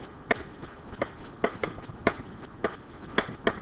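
A stylus pen clicking and tapping against a writing surface while handwriting words, about a dozen sharp, short clicks at uneven spacing.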